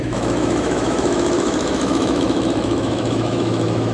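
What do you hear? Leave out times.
Diesel engines of a wheeled excavator and a KAMAZ dump truck running steadily while the excavator loads garbage into the truck.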